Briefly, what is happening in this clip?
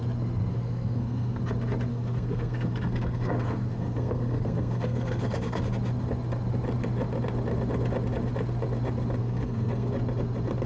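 A plastic spudger scraping and rubbing along the glued edge of a laptop screen panel, working at the adhesive.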